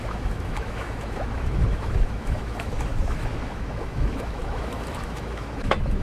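Wind buffeting the microphone over choppy sea water lapping against a seawall, in uneven gusts. A single sharp click about five and a half seconds in.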